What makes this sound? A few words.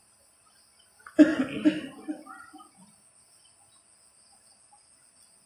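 cough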